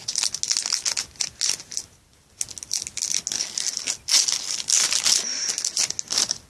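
Foil wrapper of a Match Attax trading-card pack crinkling and tearing as it is handled and ripped open, in two spells of crackly rustling with a short pause between them; the loudest rips come about halfway through, and it stops about half a second before the end.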